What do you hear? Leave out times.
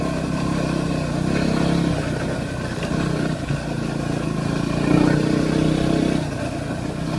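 Yamaha WR250R's single-cylinder four-stroke engine running while riding.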